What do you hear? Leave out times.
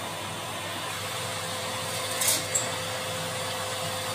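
A vacuum cleaner runs steadily while a wire flue brush scrapes and clinks against the metal of an oil boiler's combustion chamber and heat exchanger.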